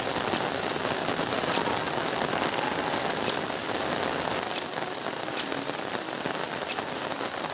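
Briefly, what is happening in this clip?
Heavy rain falling steadily, a dense even hiss with scattered sharp ticks of single drops.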